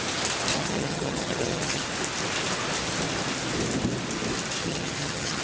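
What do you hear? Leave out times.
Heavy rain pouring steadily onto garden foliage and wet paving.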